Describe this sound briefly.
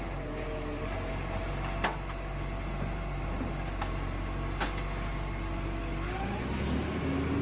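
Truck engine running.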